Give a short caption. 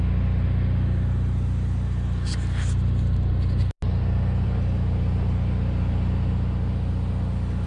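A compact tractor's diesel engine running steadily.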